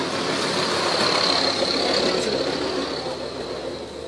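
A road vehicle passing by, its engine and tyre noise swelling to a peak about halfway through and then fading away.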